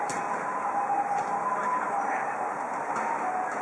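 Futsal play: a sharp ball kick shortly after the start, a few fainter knocks later, and faint players' calls over a steady background hum.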